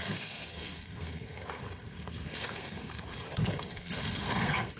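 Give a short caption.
Water splashing and sloshing around a fishing kayak, with irregular knocks against the hull.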